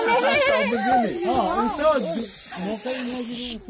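Hand-held sparkler hissing under a group's excited, rising-and-falling voices. The hiss cuts off suddenly near the end.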